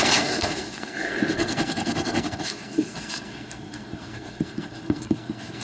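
Sheet of paper rustling sharply as it is moved at the start, then faint scattered taps and handling sounds of paper and a pen on the table.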